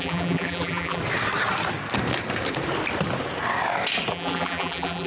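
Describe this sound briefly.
Skateboard wheels rolling over ramp surfaces, with repeated sharp clacks of the board and trucks striking the ramp and its coping.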